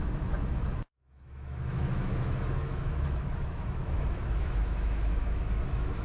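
Truck engine and road noise heard from inside the cab, a steady low rumble. It cuts out completely a little over half a second in and fades back in within about half a second.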